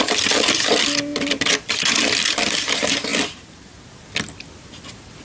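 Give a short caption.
Small plastic spoon stirring fast in a plastic candy-kit tray, a dense run of rapid scraping clicks against the plastic as the soda powder is mixed into water.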